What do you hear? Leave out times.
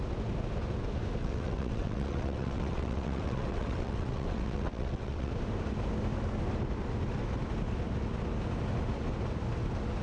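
Engine and road noise inside the cab of an older vehicle cruising on the highway, with wind rushing on the microphone.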